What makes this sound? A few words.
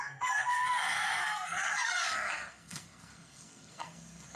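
rooster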